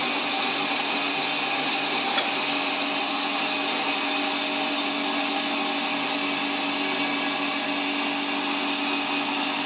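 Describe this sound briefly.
Electric fruit mill running steadily with a loud, even motor noise while it is fed with fruit.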